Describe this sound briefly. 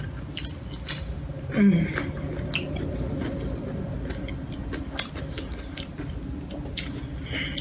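Close-up chewing and crunching of Doritos nachos, the tortilla chips giving many irregular crisp crunches, over a steady low hum.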